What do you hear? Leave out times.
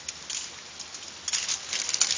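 Aluminium foil and insulating film of a burnt-out high-voltage capacitor's winding crinkling and rustling as it is handled and pulled apart, in two spells.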